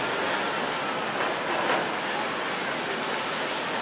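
Steady city street traffic noise: an even wash of passing vehicles with no single event standing out.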